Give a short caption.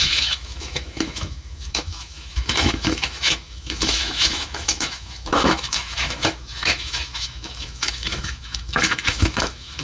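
Trading cards and thin plastic sleeves being handled, with soft scattered rustles and clicks.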